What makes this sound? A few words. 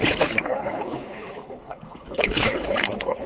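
scuba regulator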